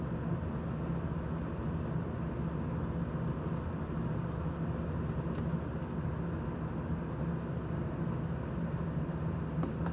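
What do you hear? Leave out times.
Desk air-circulator fan running with a steady whir and low hum.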